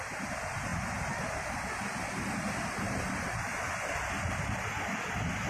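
Ocean surf breaking and washing up a beach: a steady rushing wash of waves, with some wind rumble on the microphone.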